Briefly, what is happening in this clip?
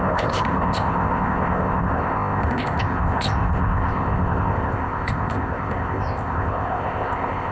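Red-rumped parrot nibbling a cookie held in its foot: scattered small crunching clicks from its beak, a few at a time with gaps between, over a steady background hiss.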